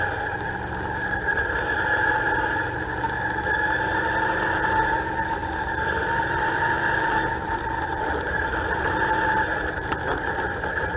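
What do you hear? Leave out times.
Dirt-track race car's engine, heard from inside the cockpit, running at a low, steady speed as the car rolls slowly around the track: a constant drone with little change in pitch.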